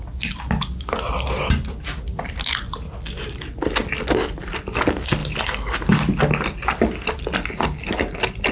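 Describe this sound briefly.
A person chewing and biting food close to the microphone, with many small irregular wet clicks and crunches.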